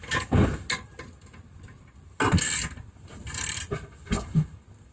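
Socket ratchet wrench clicking in several short bursts as a nut on a rear brake hub assembly is turned. The loudest burst comes a little past the middle.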